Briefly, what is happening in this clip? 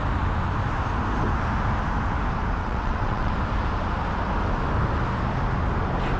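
A car driving: steady road and tyre noise with a low rumble underneath, unchanging throughout.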